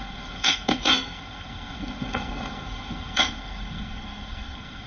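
Small hard clicks and taps of a metal dental modelling tool and a miniature being handled against a plastic tray and tabletop: three quick clicks about a second in, then two more spaced out.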